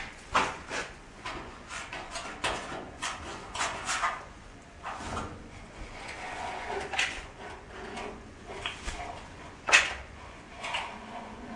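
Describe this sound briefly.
Hand caulking gun being squeezed and worked along the base of a steel container wall.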